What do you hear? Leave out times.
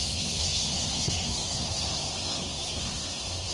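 Steady high-pitched hiss of an insect chorus, slowly fading, with a few faint light clicks.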